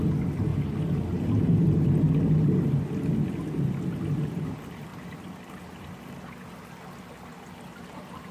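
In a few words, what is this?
aquarium filter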